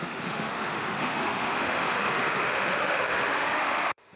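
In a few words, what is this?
vehicle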